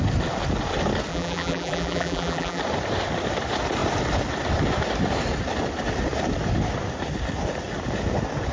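Skis sliding and scraping over groomed piste snow at speed, a steady rushing noise with a rumbling low end, mixed with wind buffeting the microphone.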